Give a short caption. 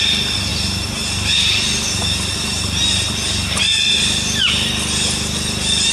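Long-tailed macaque calling: short high squeals repeated in runs of two to four, over a steady low rumble.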